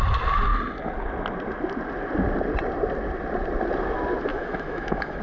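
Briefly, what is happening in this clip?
Muffled water sloshing and gurgling heard through an underwater camera's housing, with low rumbling surges.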